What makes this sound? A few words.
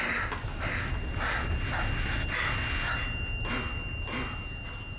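breathing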